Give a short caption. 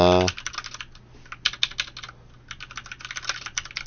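Typing on a computer keyboard: a long, irregular run of key clicks.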